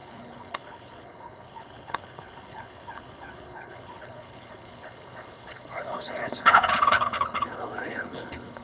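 Wild turkey gobbler gobbling once, a loud rapid rattling call of about two seconds a little past halfway in. Two short sharp clicks come earlier.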